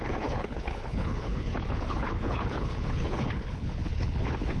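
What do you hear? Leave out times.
Wind rushing over the microphone and the rumble and rattle of a mountain bike riding a rough trail, with frequent small knocks and clatters.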